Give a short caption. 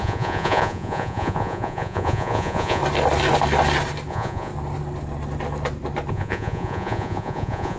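Boar-bristle shaving brush whipping shaving cream into lather in a bowl. A faint, continuous swirling with occasional small clicks.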